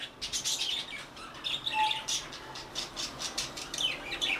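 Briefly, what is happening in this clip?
Budgerigars chattering: rapid short chirps and squawks run together in a continuous warble.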